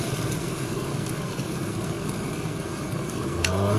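Steady mechanical drone of a running fan, with a few faint metallic clicks of tongs against a stainless steel ring mould.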